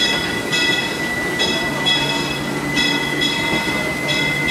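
Open passenger car of the Disneyland Railroad rolling along the track: a steady rumble from the running gear, with a thin high squeal from the wheels on the rails and a cluster of higher squealing tones that cuts in and out about every half second.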